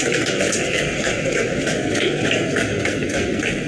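Audience applauding with a sparse, irregular patter of claps, several sharp individual claps standing out over the hall's steady background noise.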